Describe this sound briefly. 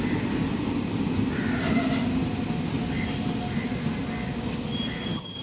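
Jan Shatabdi Express passenger coaches rolling past along the platform with a steady rumble as the train pulls into the station.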